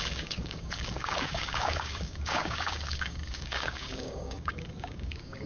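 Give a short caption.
Water sloshing and pouring.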